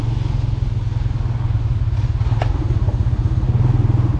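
Motorcycle engine running steadily while the bike is ridden, with an even low pulsing note. A single light click comes about two and a half seconds in.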